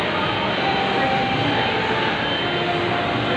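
Steady hubbub of a busy indoor public space: an even, dense noise with brief faint tones scattered through it.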